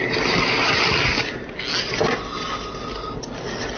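Crumpled newspaper packing rustling as it is pulled out of a cardboard box, with a brief sharp crackle a little after two seconds in.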